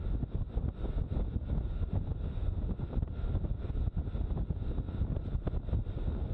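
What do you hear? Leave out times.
Wind buffeting the microphone over the churning wake of an Arleigh Burke-class destroyer turning hard at speed, a gusty low rumble.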